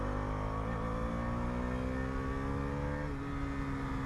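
Husqvarna 250's single-cylinder engine running through an aftermarket R1M-style exhaust as the motorcycle accelerates, its pitch climbing slowly. About three seconds in, the pitch drops and levels off.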